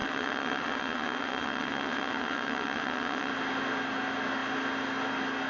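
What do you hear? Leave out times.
A La Germania 850 W vacuum cleaner running at a constant speed: a steady rush of air over the motor's whine, with a low hum underneath.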